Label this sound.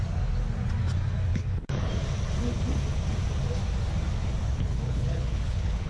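street traffic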